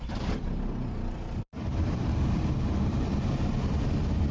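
Engine of a lifted, custom-built LuAZ off-road vehicle running as it drives off, with a steady engine and road-noise hum. The sound cuts out for an instant a little under two seconds in, then goes on steady and slightly louder.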